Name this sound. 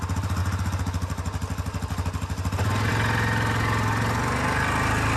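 ATV engine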